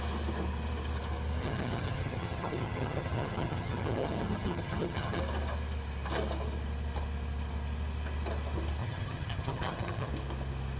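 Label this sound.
diesel engine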